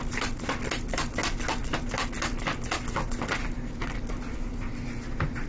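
Tarot deck shuffled by hand: a quick run of card-edge clicks and flicks that thins out about three and a half seconds in, leaving only a few soft card sounds.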